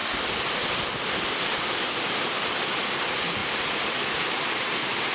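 Waterfall cascades plunging into a pool: a steady, dense rush of falling water.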